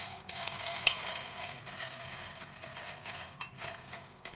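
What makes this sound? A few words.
metal charms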